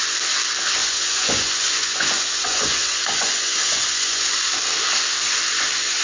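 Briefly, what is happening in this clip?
Shredded cabbage and carrot sizzling in coconut oil over a high flame, while a wooden spatula stirs and scrapes through the pan in short strokes.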